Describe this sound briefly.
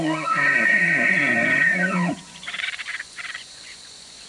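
Bull elk bugling, the bull's rutting call.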